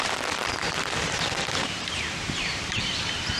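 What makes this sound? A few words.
rain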